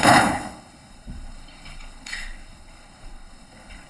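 A bow shot: the bowstring released, then about a quarter second later the arrow striking the target with a loud, sharp hit that rings away over about half a second. Quieter rustling and light knocks follow.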